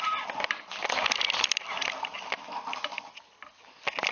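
Craftsman push mower being pull-started one-handed: the recoil starter cord pulled and the engine cranking with a rattling noise. The noise dies away about three and a half seconds in and starts again with another pull near the end; the engine does not keep running.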